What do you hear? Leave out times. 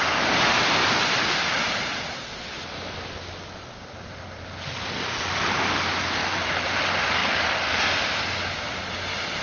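Sea waves washing ashore.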